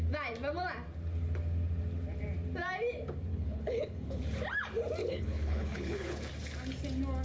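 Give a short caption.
Girls' voices talking and laughing in short stretches over a steady low rumble.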